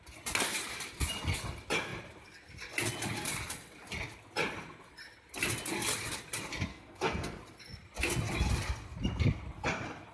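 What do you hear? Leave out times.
Automatic wire mesh welding machine working through its cycle.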